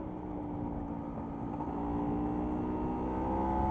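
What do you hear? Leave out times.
Scooter engine heard from the rider's seat, its pitch rising and falling again and again as the throttle is opened and eased off through the bends, over a low rumble of wind and road.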